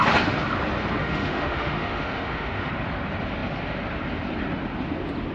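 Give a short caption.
A diesel locomotive hauling an express passenger train through a station at speed.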